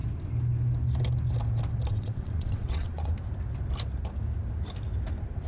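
Metal multitool blade scraping an old gasket off the idle air control valve's mounting flange: a scatter of small scratches and clicks, irregular, over a steady low hum.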